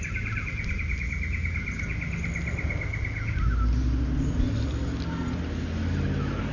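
A bird's trill: a fast run of notes, falling slightly in pitch, that stops about three seconds in. A low rumble lies underneath and grows stronger in the second half.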